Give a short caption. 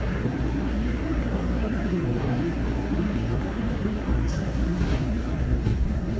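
Steady low rumble inside a Muni Metro light-rail car.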